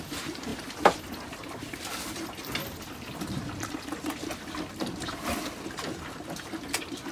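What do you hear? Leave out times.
Goats eating cooked feed from bowls: wet slurping and chewing, with scattered knocks and clinks of the metal and plastic bowls.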